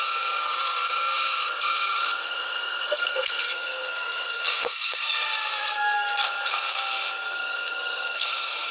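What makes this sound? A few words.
welder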